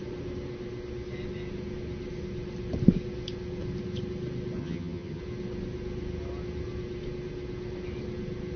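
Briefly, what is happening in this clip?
A steady mechanical hum with one even tone throughout.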